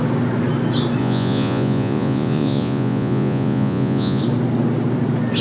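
Small songbirds giving several short, high chirps over a steady low background hum.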